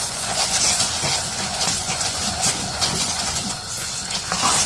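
Wooden spatula stirring and mashing a thick bread halwa paste in a non-stick pot, with irregular knocks and scrapes against the pan over a faint frying sizzle.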